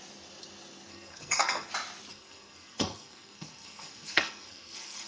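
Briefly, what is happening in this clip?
Metal ladle clanking against an aluminium cooking pot and pan while sauce is ladled over pasta.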